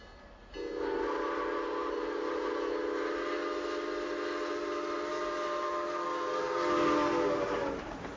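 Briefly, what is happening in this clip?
Steam locomotive 6988's whistle blowing three blasts, long, short and long.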